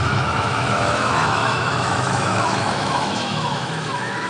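A motor vehicle engine running with a loud, steady low rumble, with short falling tones repeating over it in the second half.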